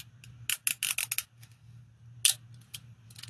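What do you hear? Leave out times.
Steel handcuffs worked in gloved hands: irregular sharp metallic clicks and clinks.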